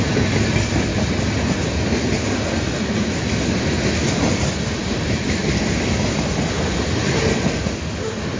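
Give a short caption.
Freight cars of a CN manifest train rolling past at speed: a steady, loud rumble of steel wheels on the rails with a clickety-clack rhythm.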